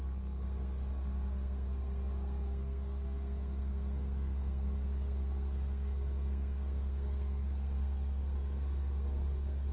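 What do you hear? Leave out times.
Class 172 Turbostar diesel multiple unit running at speed, heard from inside the passenger saloon: a steady low drone from its underfloor diesel engine with the train's running noise.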